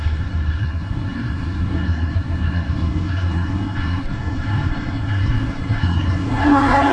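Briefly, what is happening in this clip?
Leslie RS-3L three-chime horn on a Norfolk Southern GE Dash 9-44CW running light, sounding the grade-crossing signal.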